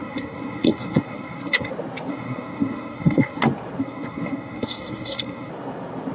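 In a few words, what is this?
card sleeve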